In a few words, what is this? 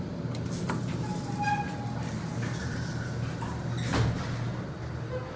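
elevator door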